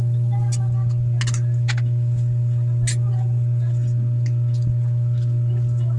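A loud, steady low hum on one unchanging pitch, with a few light clicks of chopsticks against a plastic bowl during eating.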